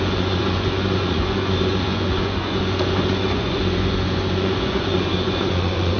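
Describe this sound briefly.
Heavy diesel equipment engines running steadily.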